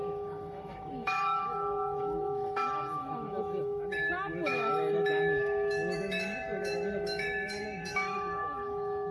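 Hanging brass temple bells rung again and again, a new strike roughly every second, their ringing tones overlapping and sustaining.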